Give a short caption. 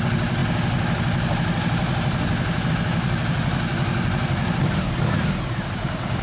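Motorcycle engines idling steadily.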